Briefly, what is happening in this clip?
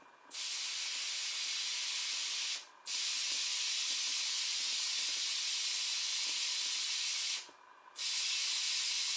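Compressed air hissing through an inflator chuck with a pressure gauge into a motorcycle tyre's inner tube, in several blasts with short breaks.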